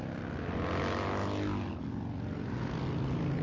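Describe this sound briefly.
A stream of V-twin cruiser motorcycles riding past at parade pace, their engines running in one loud, overlapping sound, with the pitch of each bike falling as it goes by.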